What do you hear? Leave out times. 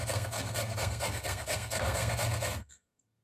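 Cauliflower being grated on a handheld metal grater.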